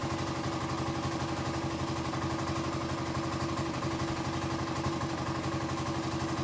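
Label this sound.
diesel engine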